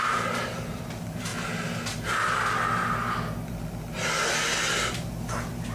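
A man breathing hard through his mouth as he strains to bend a steel bar by hand: three forceful breaths a couple of seconds apart, the first at the start, the others about two and four seconds in.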